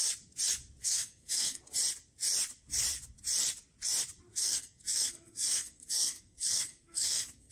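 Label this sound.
grooming tool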